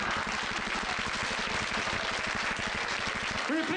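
Studio audience applauding and laughing at a punchline, dense clapping throughout, with a man's voice coming in near the end.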